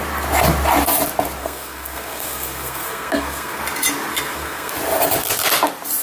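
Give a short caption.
Chef's knife cutting through a kabocha pumpkin and chopping it on a bamboo cutting board: irregular clusters of crunching cuts and sharp knocks of the blade against the board, with quieter handling in between.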